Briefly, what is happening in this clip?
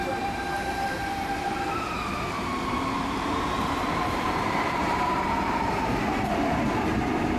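CPTM Série 2000 electric multiple unit running past the platform.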